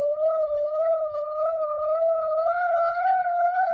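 A small boy's voice holding one long high note that wavers a little and slowly creeps up in pitch, his imitation of a fire-truck siren.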